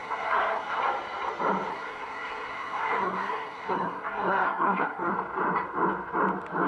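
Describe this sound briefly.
Garden-scale model steam locomotive's sound unit chuffing. It starts irregularly.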